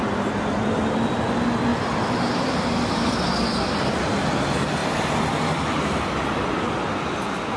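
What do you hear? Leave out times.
Busy city street noise: a steady rush of road traffic with car engines, mixed with people's voices.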